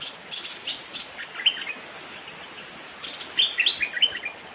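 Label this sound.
bulbul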